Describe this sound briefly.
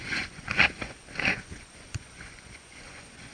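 Water splashing in irregular bursts as a trout is scooped into a rubber landing net and thrashes at the surface.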